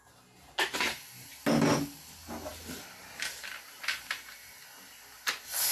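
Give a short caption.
Clicks and a loud clack as the action of an Umarex HDX 68 CO2-powered less-lethal shotgun is worked by hand.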